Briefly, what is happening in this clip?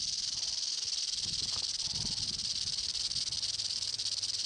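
Western diamondback rattlesnake rattling its tail: a steady, high, dry buzz that goes on without pause.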